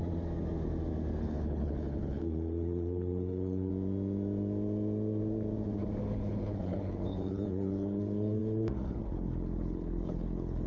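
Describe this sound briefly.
Motorcycle engine running, first at a steady low pitch.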